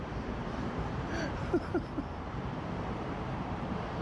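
Steady rumble of road traffic, with a few brief squeaky chirps about a second and a half to two seconds in.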